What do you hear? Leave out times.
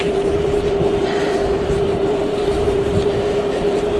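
Bicycle ridden along a paved path: steady tyre-rolling and wind noise, with an unbroken, even-pitched whine underneath.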